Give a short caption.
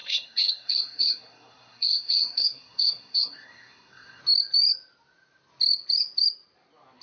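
White-rumped shama (murai batu) singing.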